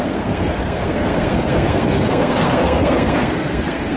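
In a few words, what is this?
ocean surf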